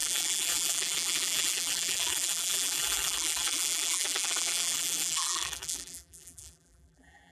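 A handful of letter dice for divination shaken together in a continuous dense rattle, ending about five seconds in with a clatter as they are thrown onto the board, followed by a few last clicks as they settle.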